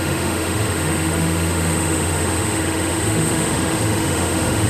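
Tormach PCNC 1100 CNC mill running steadily as its end mill cuts an aluminium motor mount plate: a constant machine hum under an even hiss.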